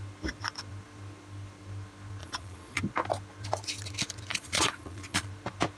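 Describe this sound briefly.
Scattered small clicks, taps and brief rustles from handling nail-stamping tools: a nail polish bottle and brush and a metal stamping plate. A low steady hum runs underneath.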